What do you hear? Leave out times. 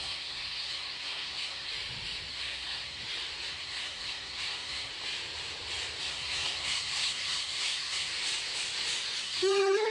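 Narrow-gauge steam locomotive pulling away from a station: a steady hiss of steam from the cylinder drain cocks, growing louder as it comes nearer.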